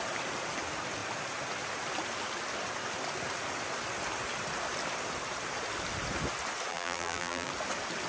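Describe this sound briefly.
Pond water pouring steadily through a breach cut in a beaver dam, a fast, churning rush down the narrow channel as the pond drains.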